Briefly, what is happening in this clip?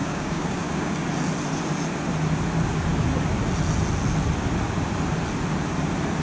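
Steady rushing of river water pouring over a low dam, an even, unbroken wash of noise.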